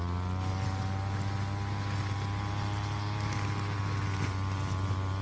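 Backpack brush cutter's small engine running steadily at high speed while cutting overgrown grass and weeds, its pitch holding nearly level.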